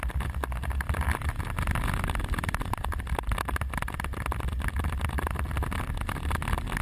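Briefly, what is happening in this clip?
ATV (quad bike) engine running while riding a dirt track, mixed with wind buffeting on the microphone.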